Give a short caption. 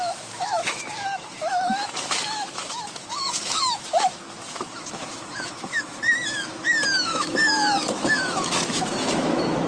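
Entlebucher Mountain Dog puppies whining and squeaking: many short, high, sliding calls one after another, with a few sharp knocks now and then.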